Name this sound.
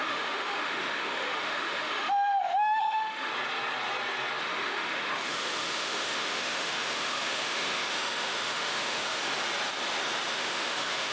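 steam locomotive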